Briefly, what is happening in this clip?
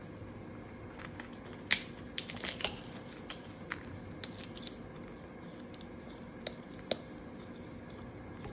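Green-winged macaw picking at its food with its beak.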